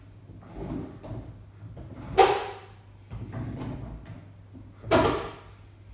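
Quad roller skate wheels rolling and scraping briefly over wooden floorboards as the skater swivels her toes out and pulls them back in with her weight on her heels. Two louder half-second rolling scrapes, about three seconds apart, with softer wheel rubbing between.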